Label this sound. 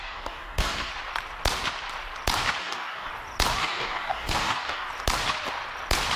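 rifle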